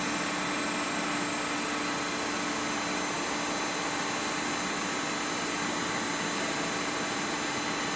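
Skoda WD 160 horizontal boring mill running as its ram feeds outward: a steady machine hum with a constant low tone and faint high whines over it.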